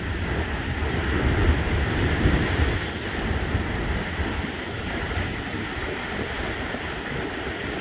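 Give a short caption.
Heavy surf on a sea churned up ahead of a typhoon, waves breaking and washing in continuously and swelling louder now and then. Strong wind buffets the microphone as a deep rumble underneath.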